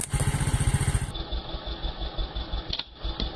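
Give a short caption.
A small engine running steadily with a fast, even low putter.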